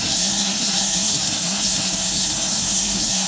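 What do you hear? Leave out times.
Abrasive blasting in a sandblasting cabinet: a steady hiss of grit from the hand-held nozzle striking a rusty steel pincer.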